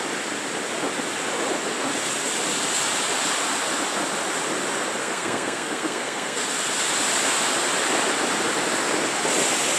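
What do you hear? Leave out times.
Small Gulf of Mexico waves breaking and washing up the sand. A steady surf noise that rises and eases as each wave comes in.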